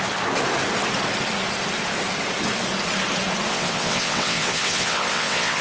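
Steady rush of water flowing along a steel storm-drain pipe.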